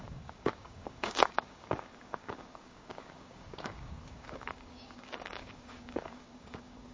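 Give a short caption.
Footsteps on loose, stony desert ground: irregular short crunches throughout.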